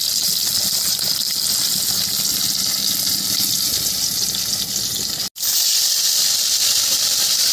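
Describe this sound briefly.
A whole spice-coated fish frying in hot oil in a karahi, with a steady hissing sizzle.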